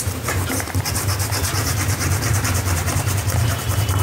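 Fingertips rubbing back and forth over oil pastel on a sheet of drawing paper, smudging and blending the colours: a faint, rapid, scratchy rubbing.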